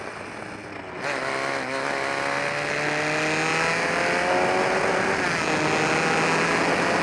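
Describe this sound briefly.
Formula Ford race car's engine driven hard on track, its revs climbing and falling with throttle and gear changes.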